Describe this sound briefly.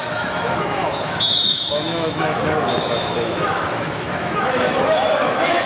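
Indoor futsal match: players' voices call out across a large, echoing sports hall while the ball is played and bounces on the wooden floor.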